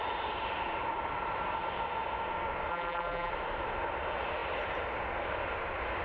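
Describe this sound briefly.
Boeing 737-800's CFM56-7B turbofan engines running with a steady whine as the airliner lines up on the runway and begins its takeoff roll.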